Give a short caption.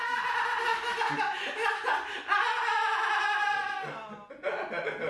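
Young men laughing hard.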